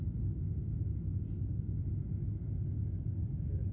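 Steady low rumble of a jet airliner in flight, heard from inside the passenger cabin: engine and airflow noise.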